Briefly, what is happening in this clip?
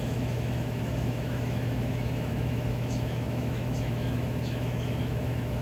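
Miller E2 furnace running in cooling mode, its blower giving a steady, unchanging low hum.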